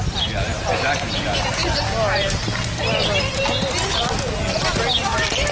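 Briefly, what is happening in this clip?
Hoofbeats of a horse cantering and jumping on sand arena footing, over indistinct voices and a low steady hum.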